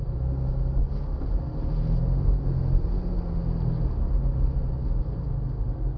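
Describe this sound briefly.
Jeep Wrangler Rubicon engine running under light load as it drives slowly up a rocky trail, heard from the hood just above the engine, a steady low rumble that wavers a little in pitch with the throttle.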